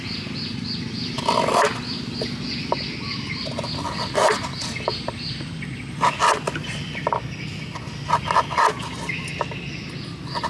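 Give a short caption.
Cleaver chopping on a wooden cutting board: scattered single chops through scallions, galangal and chilies.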